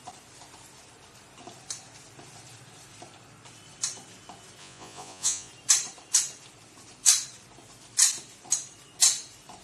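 Hands kneading pearl millet (bajra) dough in a stainless steel bowl: soft pressing and squelching with irregular sharp slaps and clicks against the bowl. The slaps come more often in the second half.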